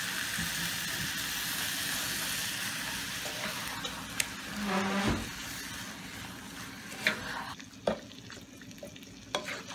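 Raw chicken pieces sizzling in hot oil with fried onions and masala, the sizzle dying down over several seconds as the meat takes the heat. A wooden spatula stirs them, knocking a few times against the pan.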